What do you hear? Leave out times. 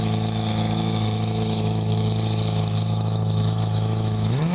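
Quad-rotor turbocharged rotary engine of a jet sprint boat idling steadily.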